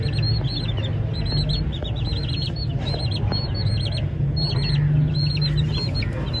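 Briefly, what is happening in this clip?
Young chicks peeping.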